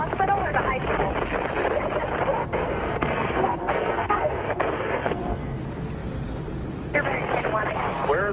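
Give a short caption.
Garbled two-way radio voice traffic, muffled and narrow-sounding, over a steady rushing static.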